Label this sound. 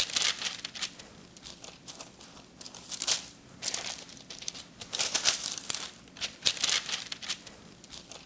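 parchment paper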